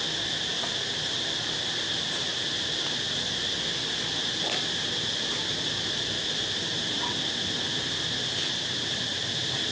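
Steady high-pitched insect chorus droning without a break, with one faint click about four and a half seconds in.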